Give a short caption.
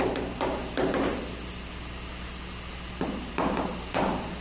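Chalk writing on a blackboard: sharp taps and short scrapes as figures are written.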